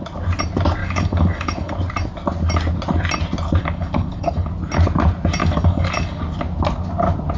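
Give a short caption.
Electric hand mixer beating flour into batter in a glass bowl: a low steady hum with irregular clicking as the beaters knock against the glass.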